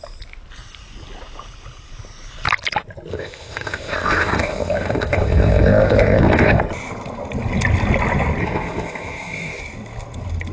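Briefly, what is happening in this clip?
Scuba regulator breathing underwater.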